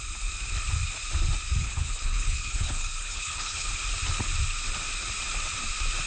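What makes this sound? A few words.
wind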